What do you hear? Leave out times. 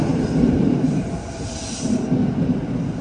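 JR Yokohama Line E233 series electric train running past and into the station, its wheels clacking rhythmically over rail joints.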